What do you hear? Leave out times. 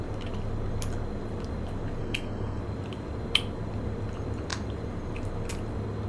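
Close-miked chewing of a marshmallow gummy bear: wet mouth and tongue sounds with small, sharp clicks at irregular intervals, over a steady low hum.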